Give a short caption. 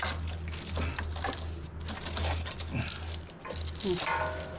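Wiring harness and braided cable loom being handled and pushed up inside a motorcycle frame: irregular rustling, scraping and small clicks of wires and plastic connectors, over a steady low hum.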